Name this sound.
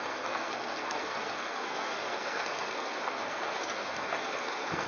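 rain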